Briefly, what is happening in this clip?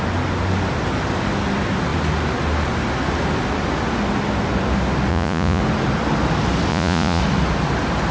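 Steady rain falling on wet paving, a constant hiss, with the low rumble of street traffic underneath.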